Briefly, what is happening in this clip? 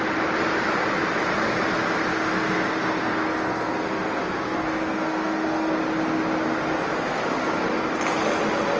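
Busy road traffic of cars and motorcycles passing below.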